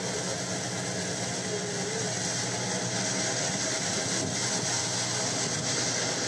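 Fireboat's engines droning steadily, under a constant rushing hiss of wind and water.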